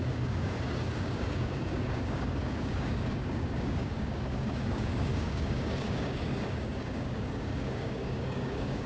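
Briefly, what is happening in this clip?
Double-stack intermodal container train rolling past, a steady, unbroken noise of its well cars' steel wheels running on the rails.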